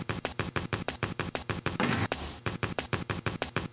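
Quick sharp slaps and taps on wet clay, cut into a steady beatbox-style rhythm of about six hits a second, with a longer noisy swish about halfway through.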